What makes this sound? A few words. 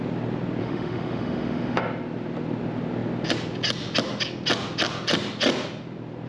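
hammer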